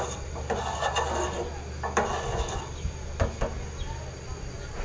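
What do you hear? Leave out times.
A steel spoon stirring and scraping around a metal pot of milk tea as it is boiled down, with a few sharp clinks of the spoon against the pot.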